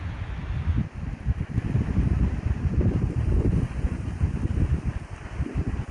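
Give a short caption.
Rough outdoor field audio: wind buffeting the microphone and indistinct voices, with abrupt jumps in the sound where the footage is cut.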